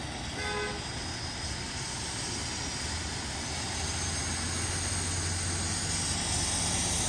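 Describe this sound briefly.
Heavy-haul diesel tractor-trailer with a multi-axle lowboy trailer passing close by, its engine and tyres running loudly and steadily.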